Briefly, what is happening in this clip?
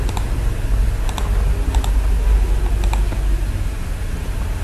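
Scattered clicks of a computer mouse, about a dozen at uneven intervals, over a low steady hum.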